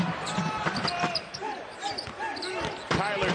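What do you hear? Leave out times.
A basketball being dribbled on a hardwood court, with short sneaker squeaks from players cutting, over steady arena crowd noise.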